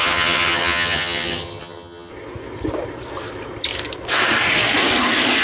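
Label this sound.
pouring water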